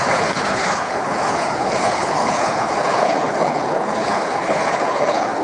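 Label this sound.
train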